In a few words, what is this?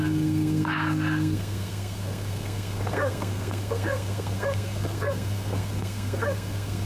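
dog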